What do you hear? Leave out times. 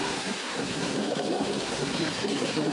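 City bus running and pulling away, over steady traffic noise.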